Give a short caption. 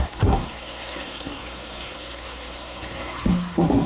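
Dishes washed by hand in a stainless steel sink of soapy water: water splashing and trickling while gloved hands handle the crockery.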